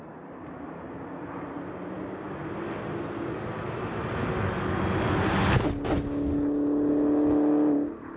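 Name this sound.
car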